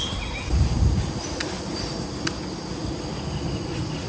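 Outdoor ambience of steady high-pitched insect buzzing over a low rumble of wind noise, which swells about a second in. Two faint ticks come about a second apart.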